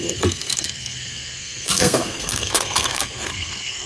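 Sharp clicks and jingling rattles of gear being handled, a few in the first second and a denser cluster about two seconds in, over a steady high chirring of night insects.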